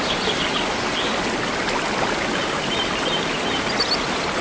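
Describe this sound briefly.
Nature ambience recording: a steady rush of flowing stream water.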